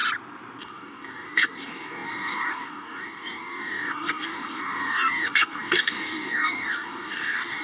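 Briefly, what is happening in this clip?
Downy peregrine falcon chicks begging while being fed, with many short, high, repeated calls and sharp squeaks coming in quick runs, over a steady low background hiss.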